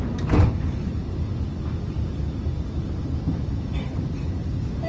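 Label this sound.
train doors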